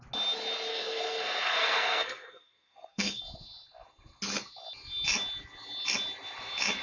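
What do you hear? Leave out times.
Metalworking on a semi truck's V-bar torque rod bearing eye.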